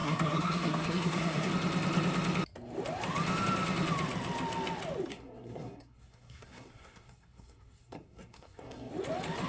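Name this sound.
sewing machine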